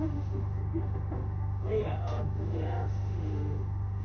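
Low, steady drone of a cargo boat's engine running, with a fast even pulse, while voices talk quietly over it.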